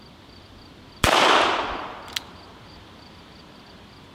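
A single shot from an Uberti Cattleman .22 LR single-action revolver about a second in, with a short echoing tail. About a second later comes one brief sharp click.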